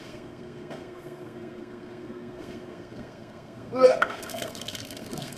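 Water trickling and dripping through airline tubing into a plastic bucket as a drip-acclimation siphon is started. A short louder sound comes about three and a half seconds in.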